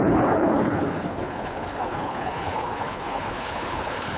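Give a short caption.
Dassault Rafale's twin jet engines running loud as the fighter passes overhead.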